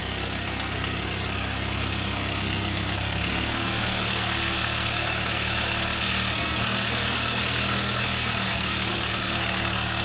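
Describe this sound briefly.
Massey-Harris Pacer tractor engine cold-started: a few faint tapping and rubbing sounds.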